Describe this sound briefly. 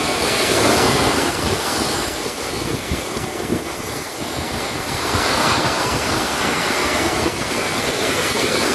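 Heavy storm surf breaking and washing up a sandy beach, with gusty wind rumbling on the microphone.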